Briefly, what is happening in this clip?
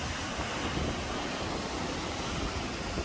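Rough surf breaking and washing in a steady rush, with wind rumbling on the microphone.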